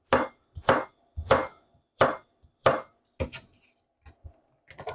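Kitchen knife chopping zucchini into pieces: about six firm chops, roughly one every two-thirds of a second, then a few lighter, uneven taps toward the end.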